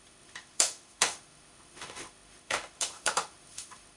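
Plastic highlighter compacts being handled: about eight sharp, irregular clicks and clacks.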